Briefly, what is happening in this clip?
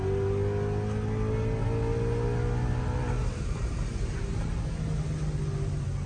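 Supercharged Ford Mustang V8 heard from inside the cabin, running steadily at cruise.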